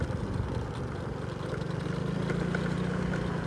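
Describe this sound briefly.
Motorcycle engine running as the bike rides along a narrow road, with road and wind noise.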